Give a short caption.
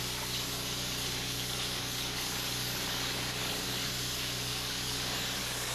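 Pressure washer running: the steady low hum of its motor under the hiss of the lance's water jet blasting brick paving.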